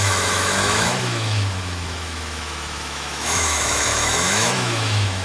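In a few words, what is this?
car engine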